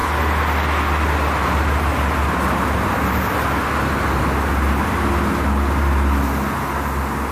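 Wind buffeting the microphone: a low rumble that swells twice, over a steady outdoor hiss.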